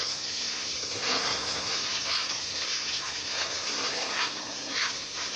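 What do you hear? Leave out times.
Crushed ginger-garlic paste and fenugreek seeds sizzling in a nonstick frying pan, a steady hiss with irregular clicks as a spoon stirs and scrapes the pan.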